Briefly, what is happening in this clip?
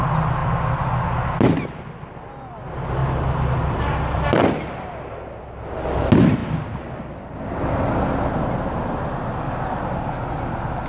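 Homemade fireworks rockets.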